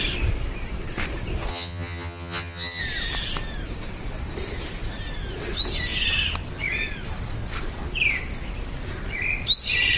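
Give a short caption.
A bird of prey, which the speaker calls an eagle, calling from a treetop.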